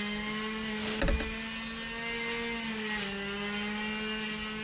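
A steady engine drone with a clear pitch, which dips slightly about three seconds in. A single sharp knock sounds about a second in.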